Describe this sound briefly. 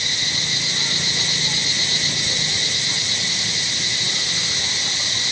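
Steady, high-pitched insect chorus droning without a break, with faint short rising-and-falling animal calls scattered through it.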